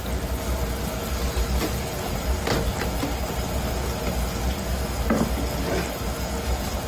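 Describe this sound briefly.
Adobo braising liquid simmering in a pan, a steady low bubbling with a few small pops.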